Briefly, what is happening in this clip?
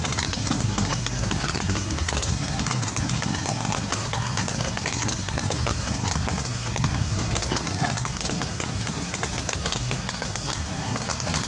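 Rain falling, a faint steady patter of many small drops.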